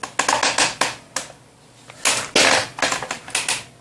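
Clicks and rattles of something being handled close to the microphone, in two quick clusters, the second with a louder scraping rustle.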